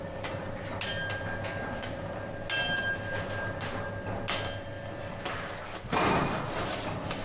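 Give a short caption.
Hand work on a batch of hard candy.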